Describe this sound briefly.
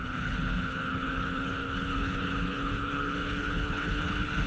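Bajaj Pulsar RS200's single-cylinder engine pulling through the gears under a steady rush of wind.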